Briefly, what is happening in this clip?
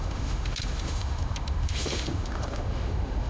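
Wind rumbling on the microphone, with scattered clicks and rattles of fishing rods and reels being handled and set down beside a tool bag.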